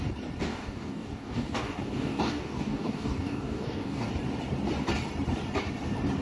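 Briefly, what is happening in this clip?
Pakistan Railways passenger coaches rolling past close by, a steady rumble of wheels on track with irregular clicks and clatter as the wheels cross rail joints.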